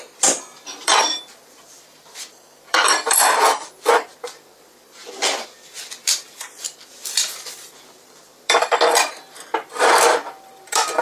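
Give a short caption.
Metal tools and pieces clinking and clattering on a ceramic tile floor as they are handled and set down, in irregular short bursts with quiet gaps between them. Among them is a steel bar clamped in locking pliers.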